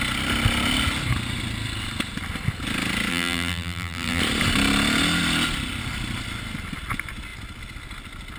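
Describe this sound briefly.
KTM 450 XC-W dirt bike's single-cylinder four-stroke engine, revving up and easing off again and again as the rider works the throttle on a snowy trail.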